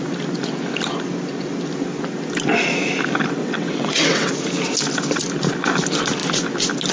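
Chewing a crisp, flaky homemade pizza crust close to the microphone, with small mouth clicks. One sharper crack comes about three and a half seconds in, and a quick run of small clicks and crackles follows over the next few seconds.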